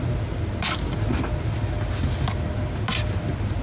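Trading cards being handled and laid down on a wooden table: a few faint taps and slides, about a second in, at three seconds and near the end, over a low steady room hum.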